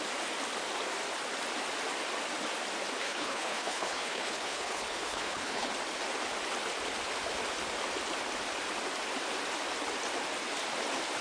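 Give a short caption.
Shallow rocky river rushing over stones, a steady, even rush of water.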